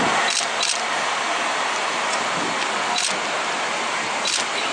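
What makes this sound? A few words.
camera shutter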